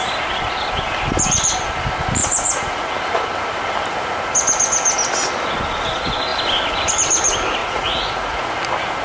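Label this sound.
bird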